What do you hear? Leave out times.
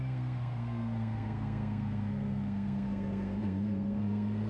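Race car engine heard from inside the stripped, roll-caged cabin, its note climbing and easing off in long slow sweeps as the driver accelerates and lifts.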